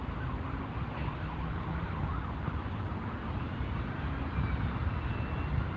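Distant emergency-vehicle siren going up and down in quick cycles over a steady low rumble of city traffic. A thin, high squeal of several tones comes in about halfway through.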